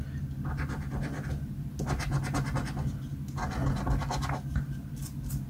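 A coin scratching the scratch-off coating of a paper scratchcard. The strokes are faint and quick, coming in short runs with brief pauses between them.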